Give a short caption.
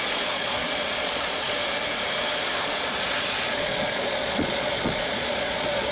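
Hot-air plastic welding gun blowing a steady, loud rush of hot air with an even hum as TPO roofing membrane is heat-welded at a seam.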